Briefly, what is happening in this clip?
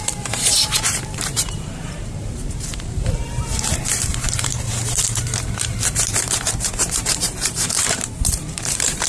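Paper courier envelope being opened by hand: irregular bursts of paper tearing, rustling and crinkling.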